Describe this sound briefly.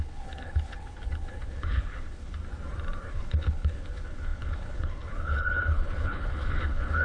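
Wind buffeting the microphone, with a few handling knocks.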